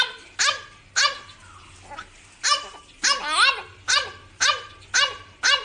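Small dog giving a run of about nine short, yelping barks, some bending up and down in pitch.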